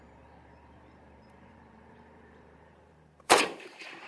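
A single shot from an SKS rifle firing old 7.62×39 mm plastic-core training ammunition: one sharp report about three and a half seconds in, with its echo trailing off over about a second.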